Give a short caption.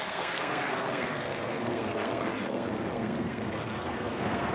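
Dassault Rafale C's twin Snecma M88 turbofan engines during a display flypast, loud and continuous.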